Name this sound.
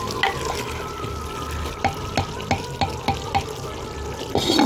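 ladle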